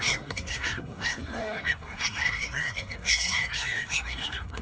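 A flock of gulls calling, many short squawks overlapping one another, with a rapid run of calls a little after three seconds in.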